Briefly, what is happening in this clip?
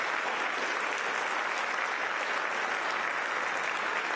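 Audience applauding steadily, many hands clapping together into a dense, even patter.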